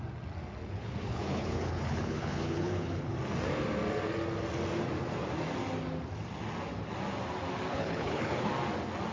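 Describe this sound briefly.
Demolition derby cars' engines running and revving, with the pitch rising and falling several times over a dense, steady engine noise.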